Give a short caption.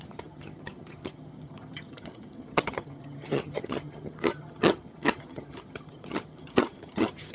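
Close-miked chewing of crispy deep-fried mussels and pork belly: many sharp, irregular crunches, one after another.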